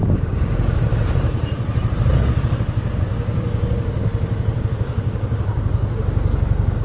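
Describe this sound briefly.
Motor vehicle engines running at a steady road speed, a low rumble with a faint engine note that wavers slowly, mixed with road noise.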